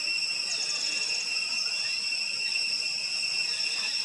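Steady high-pitched insect drone, with a brief rapid trill about a second in.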